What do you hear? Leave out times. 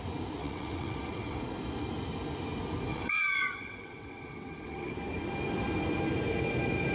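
Trenord E.464 electric locomotive standing at the platform with a steady running noise.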